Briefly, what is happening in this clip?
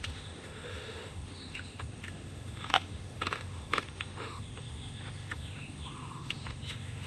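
A man eating crispy-fried dove with his fingers: chewing and lip-smacking.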